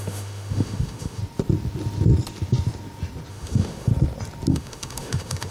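Laptop being handled and typed on at a lectern: irregular knocks and thumps, the loudest about two seconds in, with scattered key clicks.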